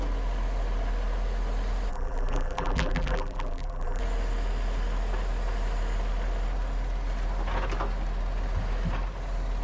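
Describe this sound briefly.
Timber truck's diesel engine running steadily.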